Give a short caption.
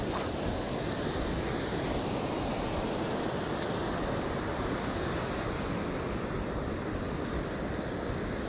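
Ocean surf breaking and washing up on a sandy beach, a steady wash of noise, with wind buffeting the microphone.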